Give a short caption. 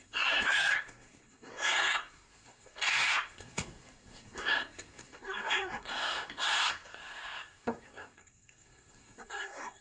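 Young scarlet macaws squawking: a string of about a dozen loud, harsh calls and screeches, some rising and falling in pitch.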